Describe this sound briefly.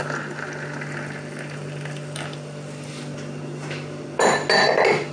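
A drink being made by hand: water poured from a kettle into a mug, a few knocks and clinks of cups and pots being handled.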